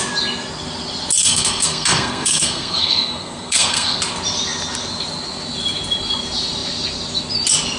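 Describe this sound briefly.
Scattered clicks and clanks of a cockatoo climbing and hanging on the metal bars of its cage.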